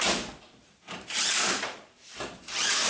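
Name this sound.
cordless drill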